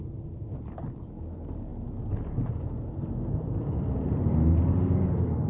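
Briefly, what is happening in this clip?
VW Caddy 2.0 TDI four-cylinder diesel engine heard from inside the cabin while driving in town.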